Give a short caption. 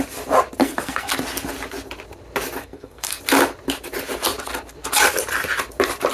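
Small brown cardboard box being opened by hand.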